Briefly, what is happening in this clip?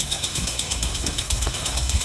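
A steady, fast-pulsing high-pitched insect chorus, with a low rumble underneath.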